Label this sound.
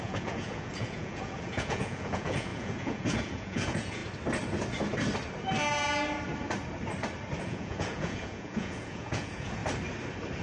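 train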